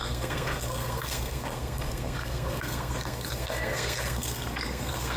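Close-miked chewing of rice and chicken, with many small wet mouth clicks, over the sound of fingers pressing and gathering rice on paper; a steady low hum underneath.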